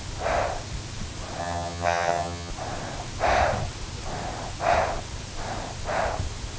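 A sleeping child breathing softly and evenly, about one breath every second and a half, each breath a pair of puffs with the second louder.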